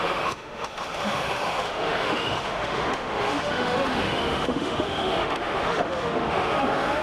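Busy hall din: crowd chatter mixed with the whir of small radio-controlled robots' drive motors and wheels on the arena floor, with a few short high whines and a brief dip about half a second in.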